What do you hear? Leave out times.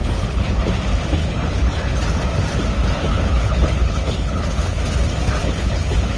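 Train running on rails: steady, deep running noise with wheel clatter over the rail joints.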